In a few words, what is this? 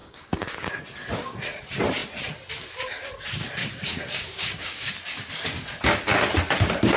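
footsteps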